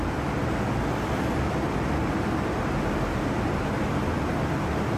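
Steady rushing noise with a low hum beneath it, from a Seat Ibiza 1.9 TDI PD diesel sitting on a roller dynamometer with the dyno's cooling fan blowing at it. The level holds even throughout, with no rise in revs.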